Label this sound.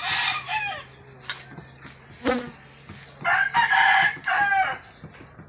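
rooster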